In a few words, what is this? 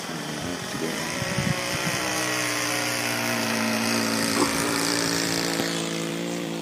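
model airplane engine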